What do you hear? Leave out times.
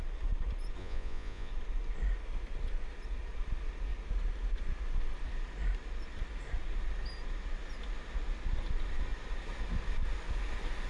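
Whitewater rapid rushing around a river raft, heard through a boat-mounted camera microphone, with heavy low rumble from wind and water buffeting the mic.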